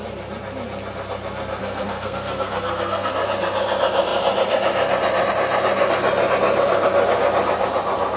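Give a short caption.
Large-scale garden-railway model steam locomotive running past with its train, a steady mechanical running sound with a fast, even pulse.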